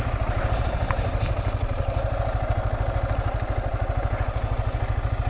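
Sport motorcycle's engine running at a steady speed while riding, with a fast, even pulsing note.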